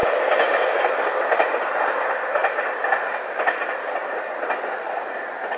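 Diesel train running on the rails and growing steadily fainter, with faint scattered clicks of the wheels over the track.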